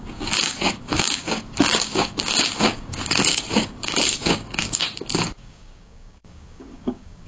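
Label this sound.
slime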